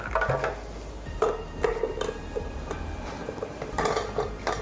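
Clinks and knocks of a stainless steel mixer jar and its plastic fittings being handled and lifted, with a cluster of knocks about three and a half seconds in.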